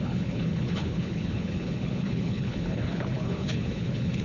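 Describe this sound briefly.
Steady low hum of an Airbus A320's cabin air-conditioning, with the engines not yet started. Scattered light clicks and knocks run through it.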